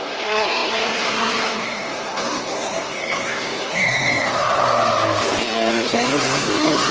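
Rally car engine braking into a corner, its pitch dropping through downshifts, with a brief tyre squeal in the middle. About five and a half seconds in, the engine revs climb again as the car accelerates away.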